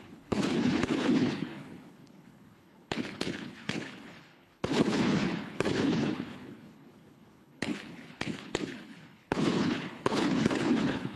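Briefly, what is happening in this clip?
Category 3 roman candle firing multicolour peony shots in a steady series.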